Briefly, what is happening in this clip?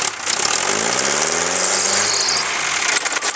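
Ford Transit diesel engine running after a cold start, with a loud, rapid diesel clatter through a short upright exhaust stack.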